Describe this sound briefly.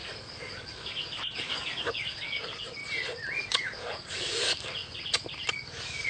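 Rainforest ambience.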